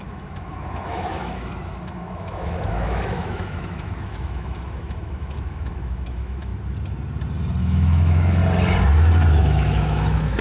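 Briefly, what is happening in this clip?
Car engine and road noise heard from inside the cabin as the car is driven slowly.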